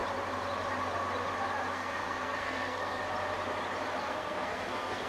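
WDP4D diesel locomotive, with its EMD 16-cylinder two-stroke engine, approaching with its train, giving a steady mix of engine hum and rolling rail noise. A brief louder sound comes in right at the end.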